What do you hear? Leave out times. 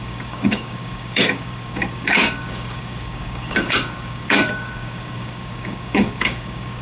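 Steel open-end wrench clicking against the 4140 steel bayonet spikes as each spike is snugged down on its threads in turn: about a dozen irregular sharp metal clicks, a few with a brief ring.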